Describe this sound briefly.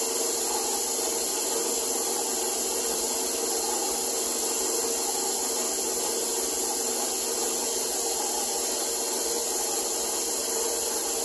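Electric stand mixer running steadily, its dough hook kneading a soft, still-loose bread dough in a metal bowl.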